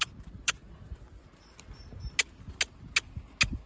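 Horse trotting on grass: sharp clinks from its tack and hooves, one with each stride about every 0.4 s, with a pause near the middle.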